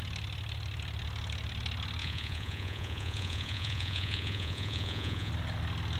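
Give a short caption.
Light propeller aircraft's piston engine running at low power, a steady low rumble.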